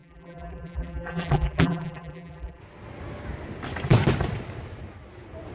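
Aerial firework shells bursting overhead: loud booming reports about one and a half seconds in and again about four seconds in, with smaller bursts and a rumble between them.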